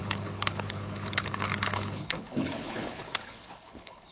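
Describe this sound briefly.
Miele W1 washing machine's drain pump humming steadily.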